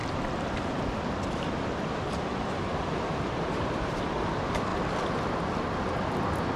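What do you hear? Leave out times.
Steady rushing noise with a few faint clicks.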